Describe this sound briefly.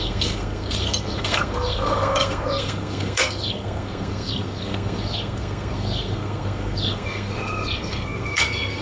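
Metal forks and a knife clicking and scraping against plates as watermelon is cut and eaten: irregular clinks, a few of them sharper than the rest.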